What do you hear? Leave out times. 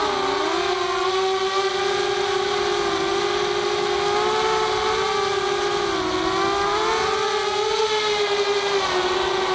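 Walkera F210 racing quadcopter's brushless motors and propellers whining at close range. The pitch wavers up and down and splits into several close tones as the throttle changes between motors through turns.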